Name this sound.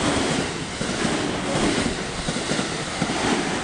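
train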